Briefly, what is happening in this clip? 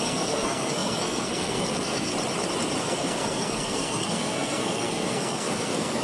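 Shallow rocky stream rushing over stones, a steady loud wash of water.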